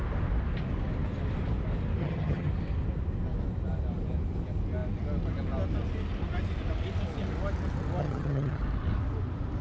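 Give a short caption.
Busy street ambience: a steady rumble of road traffic beside the walkway, with passers-by talking.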